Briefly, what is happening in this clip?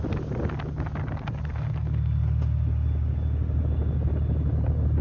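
Boat's diesel engine running with a steady low drone while wind buffets the microphone.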